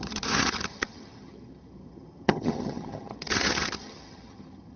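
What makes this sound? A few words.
firework cake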